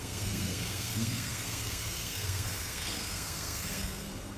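Steady hiss of breath blown hard through a drinking straw, keeping a ping-pong ball floating in the air stream above it. The blowing tails off after about four seconds.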